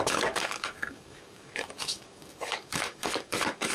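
A tarot deck shuffled by hand: runs of quick, crisp card clicks and flicks, with a short pause about a second in before the shuffling goes on.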